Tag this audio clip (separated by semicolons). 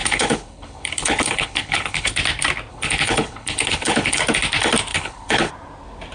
Clicking; Computer; Keyboard; Typing